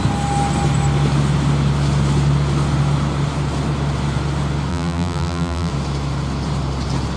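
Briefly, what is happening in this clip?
Distant miniature-railway locomotive running.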